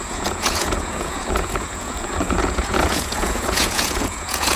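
Radio-controlled rock crawler driving over loose rocks, heard from a camera mounted on the truck: tyres and chassis clattering and crunching on stones in a run of irregular clicks and knocks, over a steady high whine.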